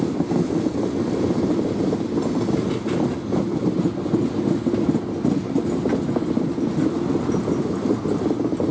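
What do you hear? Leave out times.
Freight train tank cars rolling slowly past at close range: a steady rumble of steel wheels on the rails.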